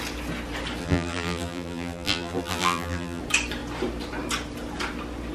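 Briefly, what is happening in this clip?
People eating chicken wings.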